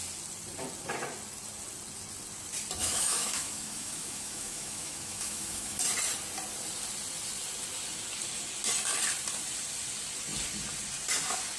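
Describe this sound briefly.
Mutton and bitter gourd frying in a non-stick wok.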